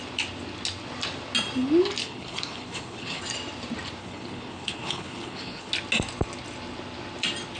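Close-miked eating sounds: faint wet chewing and mouth clicks, with two sharp knocks about six seconds in.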